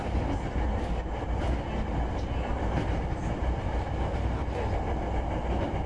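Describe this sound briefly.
Hankyu 9300 series electric train with Toyo IGBT-VVVF inverter control, running along the line: a loud, steady low rumble of wheels on rail with faint knocks here and there.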